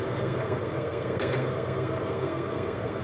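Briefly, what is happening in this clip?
Puri frying in hot oil in a small pan: a steady sizzle over a low, even hum.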